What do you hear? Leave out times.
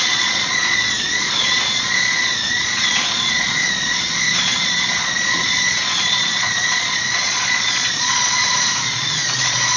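Small electric gear motors of a 3D-printed Klann-linkage walking robot running steadily, a high even whine through its plastic gear train, with a few light knocks from the legs.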